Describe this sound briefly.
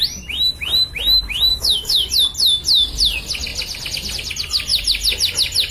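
Red canary singing: a run of quick downward-sweeping whistled notes that speeds up into a fast, loud rolling trill.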